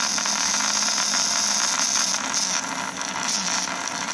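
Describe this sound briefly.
Small brushed DC motor being overdriven to destruction, running with a high whine while its brushes arc and spark.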